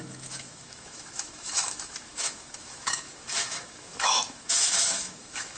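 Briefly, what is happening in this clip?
Baked snacks being picked by hand off a baking-paper-lined oven tray and set on a plate: scattered light taps, scrapes and paper rustles.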